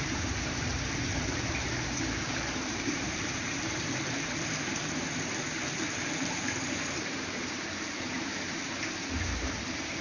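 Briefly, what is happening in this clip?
Water from an indoor rockery fountain falling in thin cascades from the artificial rocks and splashing steadily into its pond.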